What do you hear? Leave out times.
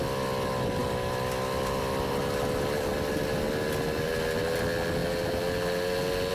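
A rumbling noise with scattered clicks.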